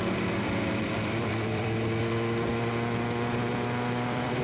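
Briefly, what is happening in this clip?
BMW S1000R's inline-four engine running under way.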